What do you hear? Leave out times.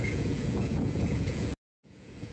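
Tirukkural Express passenger train running, heard from aboard a coach: steady wheel-on-rail noise with frequent small knocks.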